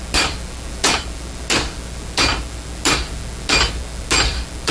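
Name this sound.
hammer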